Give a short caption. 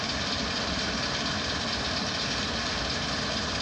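Fortschritt combine harvesters running at work, their diesel engines and threshing machinery giving a steady loud drone, mixed with an IFA W50 truck's engine running alongside while grain is unloaded.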